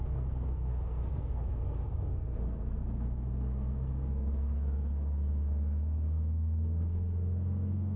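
1974 VW 1303S Super Beetle's 1915cc air-cooled flat-four engine pulling under acceleration, heard from inside the cabin. Its note climbs steadily from about two and a half seconds in, then falls away just before the end.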